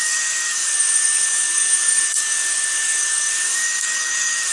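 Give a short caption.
3Doodler 3D printing pen extruding plastic.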